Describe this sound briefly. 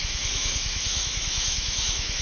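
Aerosol spray-paint can spraying.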